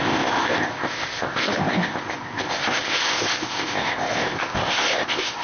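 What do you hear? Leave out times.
Cardboard and plastic packaging being handled: plastic wrap crinkling and cardboard rubbing and scraping.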